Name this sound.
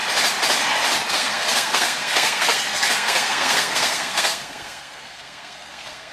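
train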